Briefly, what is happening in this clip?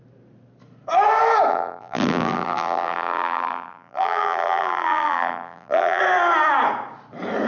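A wooden desk being smashed.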